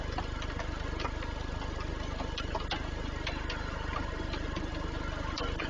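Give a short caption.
Irregular sharp ticks of raindrops striking the falcon nest box.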